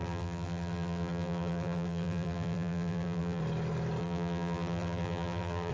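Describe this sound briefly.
Outboard motor with its cowling off idling steadily, run on a garden hose on its trailer as a test after repairs to a suspected failed water pump; a thin stream of cooling water from its tell-tale shows the pump is pumping.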